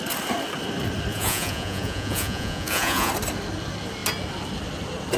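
Chestnuts churned through hot black sand in a steel roasting pan by a rotating stirring arm: a steady grinding rattle, with a few sharp scrapes or clacks from the hand scraper against the pan.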